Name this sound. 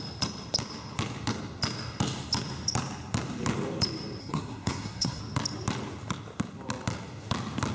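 basketball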